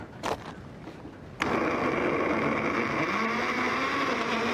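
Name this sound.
blender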